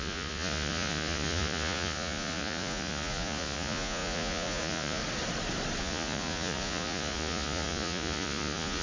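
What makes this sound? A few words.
waterfall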